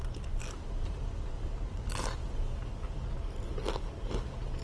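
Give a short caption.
Close-miked eating: biting and chewing.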